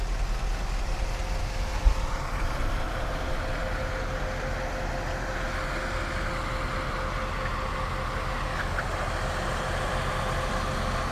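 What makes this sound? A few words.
car engine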